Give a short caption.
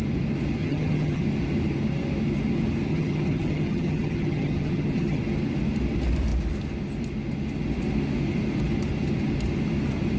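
Steady cabin noise of a jet airliner taxiing, its engines near idle.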